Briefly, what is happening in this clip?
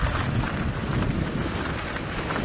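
Fat tyres of an electric recumbent trike rolling over a gravel and dirt trail at about 17 to 20 km/h, with wind buffeting the microphone.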